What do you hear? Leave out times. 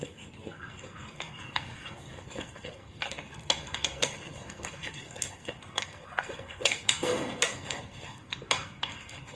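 Pit bull eating from a stainless steel bowl: lapping and chewing, with the metal bowl clinking and knocking over and over.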